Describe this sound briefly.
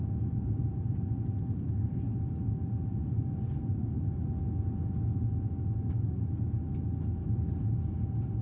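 Steady low rumble of an Airbus A350-900's cabin in descent, airflow and engines.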